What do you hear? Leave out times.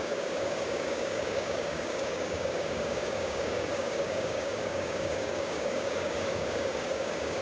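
Steady rain falling on corrugated metal roofing and a wet yard, an even, unbroken hiss.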